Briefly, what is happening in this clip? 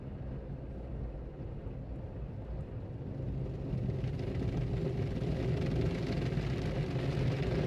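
PDQ Tandem SurfLine automatic car wash spraying water and foam onto the car, heard from inside the cabin as a rushing drumming on the glass and body over a steady low hum.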